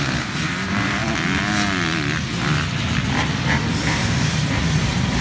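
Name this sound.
motorcycles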